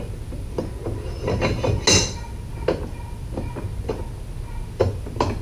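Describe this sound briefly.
Metal Minn Kota Talon jack plate adapter bracket pieces clicking and knocking against each other and the jack plate as they are handled and test-fitted: a scatter of small clicks.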